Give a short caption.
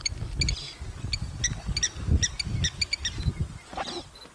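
Birds at a waterhole giving many short, high, repeated pips, over a low uneven rumble with a few dull thumps.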